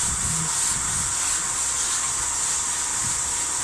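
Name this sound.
steel wool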